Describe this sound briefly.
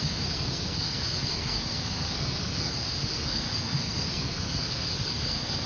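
Singing insects trilling steadily in a high, slightly pulsing chorus over a low rumble.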